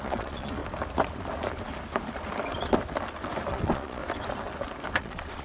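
2017 Chevrolet Colorado Z71 rolling slowly over a dirt track: tyres crunching over gravel and bark with irregular knocks, and a faint short squeak from the rear about two and a half seconds in, a squeak that a leaf-spring service bulletin repair has not cured.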